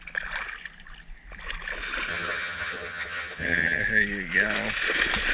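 Shallow water splashing and sloshing as a small bait net is worked through grassy water and muck, with a short wordless voice about two-thirds of the way through.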